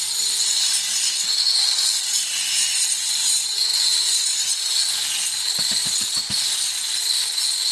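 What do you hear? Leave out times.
A handheld power tool cutting into a concrete hollow-block wall for the wiring.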